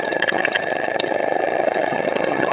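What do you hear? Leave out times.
Underwater ambience picked up by the camera.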